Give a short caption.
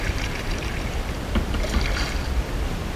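Kayak paddle strokes in calm lake water: quiet dipping and swishing, with scattered small drips and clicks.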